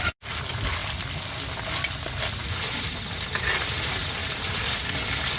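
Crickets chirping in short high trills, then after a brief dropout a steady sizzle of food cooking, with crickets still faint behind it.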